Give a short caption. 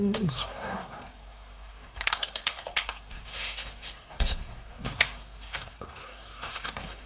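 Small plastic bags of screws and parts rustling and crinkling as they are picked up and set down on a bench, with scattered light clicks and taps from the parts inside.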